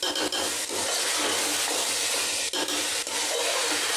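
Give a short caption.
Chicken pieces in masala sizzling in hot oil in a metal pot while a spoon stirs them through, with a few sharp clinks of the spoon against the pot.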